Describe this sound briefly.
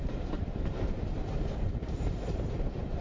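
Railway carriage rumbling along the track, its wheels running over the rails.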